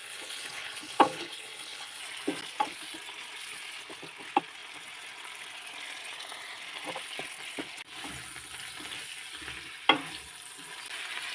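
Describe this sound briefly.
Chicken livers sizzling in a nonstick wok while a wooden spatula stirs them, with irregular sharp knocks and scrapes of the spatula against the pan.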